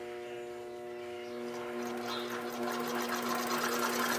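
Singer industrial sewing machine driven by a newly fitted 90 V DC motor under a variable speed controller, running smoothly at a steady speed. It is a steady hum with a fast rhythmic clatter, getting a little louder in the second half.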